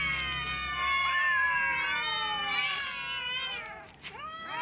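Several cats meowing at once, long overlapping meows, loudest about a second in; a brief lull just before the end, then fresh meows. Hungry cats begging at meal time.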